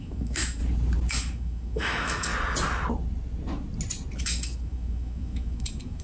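Metal corkscrew working the cork out of a wine bottle: sharp metallic clicks about half a second and one and a half seconds in, a rushing scrape lasting about a second, then a few lighter clicks.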